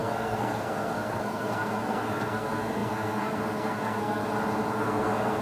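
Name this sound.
outboard engine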